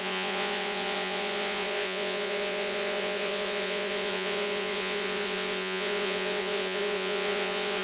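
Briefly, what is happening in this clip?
CNC router running, its spindle giving a steady whine of several held tones while the cutter routes a curved profile through a black sheet, with an even cutting noise underneath.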